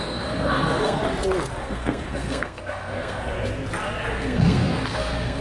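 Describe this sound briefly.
Table tennis balls clicking off paddles and bouncing on tables in rallies, short sharp ticks coming in runs, over a steady murmur of voices in a large, echoing gym hall.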